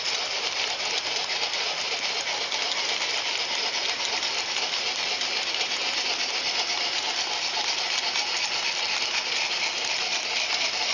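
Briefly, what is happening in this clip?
Model freight cars rolling steadily past on track, their metal wheels making a continuous fast rattling clatter over the rail joints.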